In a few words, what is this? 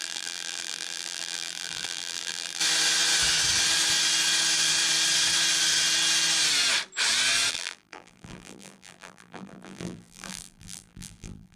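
cordless drill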